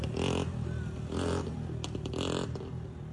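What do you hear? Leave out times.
A car engine revving with tyres squealing as a sedan drifts through a turn.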